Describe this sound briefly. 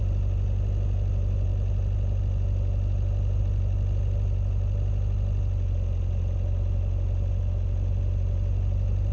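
Swamp buggy's engine running steadily at close range while the machine drives over soft muskeg: a loud, continuous low drone.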